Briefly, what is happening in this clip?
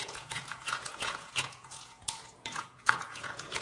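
Spoon stirring and scraping a gritty ground-rice paste in a glass bowl: a faint run of quick, irregular scrapes and light clicks.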